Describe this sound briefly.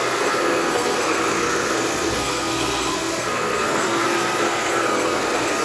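Handheld hair dryer blowing steadily, a continuous even rush of air with a faint steady hum under it.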